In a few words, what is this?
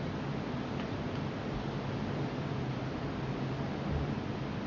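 background noise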